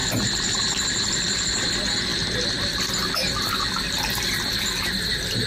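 Hot water poured from a pot into chicken curry in an iron kadai: faint pouring, with a couple of light clicks.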